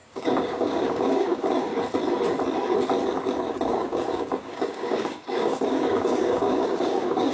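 Wooden pestle grinding round a ceramic Japanese mortar (suribachi), a steady rasping scrape, with a brief pause about five seconds in.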